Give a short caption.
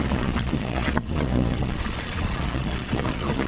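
Mountain bike rattling and clattering over a rocky trail on a descent.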